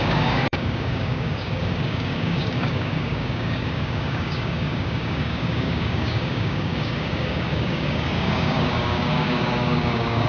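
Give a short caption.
Steady outdoor noise of road traffic.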